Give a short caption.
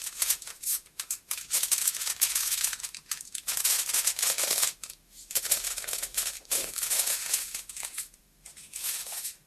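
A crumpled sheet of aluminium foil crinkled and shaken by hand in repeated bursts of bright crackling, its position shifting as it is carried around the microphone pair.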